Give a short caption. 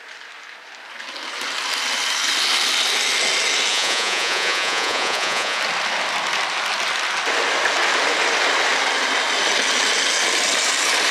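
OO gauge model train running past close by: a steady whirr and rattle of motor and wheels on the track.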